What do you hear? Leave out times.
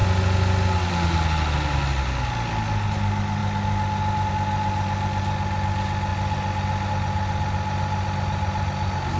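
Tigercat tracked feller buncher's diesel engine running steadily at raised speed.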